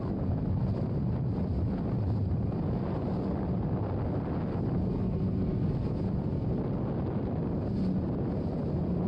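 Wind buffeting the microphone on a moving boat, over rushing water and a low, steady engine hum.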